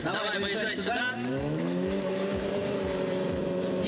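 Stunt motorcycle's engine revving up, its pitch climbing over about a second and then held steady at high revs while the bike is ridden on its back wheel in a wheelie.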